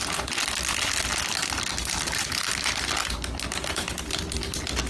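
Small clear plastic bag crinkling as hands work it open, a dense run of crackles that stops near the end.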